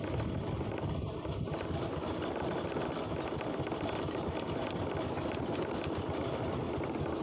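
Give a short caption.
A vehicle's engine runs steadily as it travels slowly along a road, with a constant rumble of engine and road noise and no sharp events.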